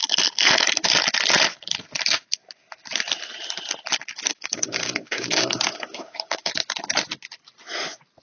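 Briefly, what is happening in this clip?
Foil wrapper of a Topps Chrome baseball card pack being ripped open.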